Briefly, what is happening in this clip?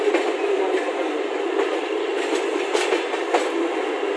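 Express passenger train running, a steady rumble broken by irregular clicks and knocks as the wheels pass over rail joints (clickety-clack).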